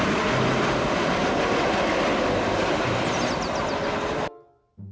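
Boeing 737-800 airliner's jet engines running loud and steady on the runway. The sound cuts off abruptly about four and a half seconds in.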